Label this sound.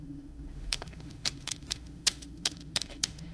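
clicks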